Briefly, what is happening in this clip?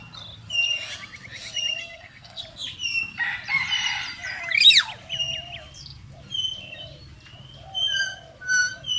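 Several birds calling at once: a high chirp repeated over and over.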